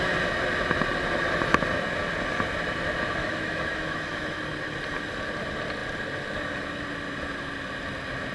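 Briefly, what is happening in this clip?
Ducati motorcycle engine running under way, heard from the rider's seat together with wind rush; the engine note slowly rises and falls with the throttle.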